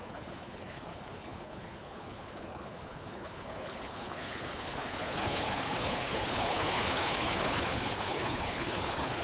Storm Caught in Lift Shaft
This is a field recording of a storm howling inside the lift shaft of a five storey building.